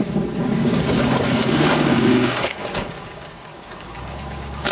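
Classic Range Rover's engine working hard as the car climbs out of a muddy gully, then dropping away suddenly about halfway through to quieter, low steady running. A sharp click near the end.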